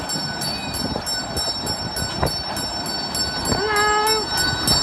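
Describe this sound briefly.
Fairground kiddie train running round its track: a steady rumble with a fast, regular ticking.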